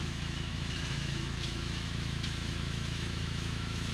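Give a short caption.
Honda GXV390 single-cylinder overhead-valve engine of a Little Wonder walk-behind brush cutter running steadily under load as it is pushed through brush, with occasional sharp knocks.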